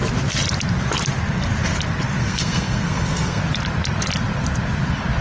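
Footsteps on loose, rounded river cobbles: irregular sharp clacks and crunches of stone on stone as a person steps across them, over a steady low rumble.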